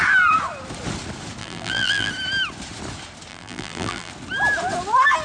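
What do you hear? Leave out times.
Children on a trampoline squealing and shrieking with excitement.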